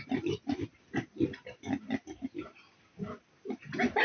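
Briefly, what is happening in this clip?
Piglet squealing while held up by a hind leg for a classical swine fever vaccine injection.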